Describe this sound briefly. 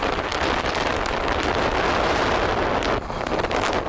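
Wind rushing over the microphone on a Honda CB125R motorcycle at motorway speed: a steady roar with constant crackling buffets, the small single-cylinder engine's drone faint beneath it.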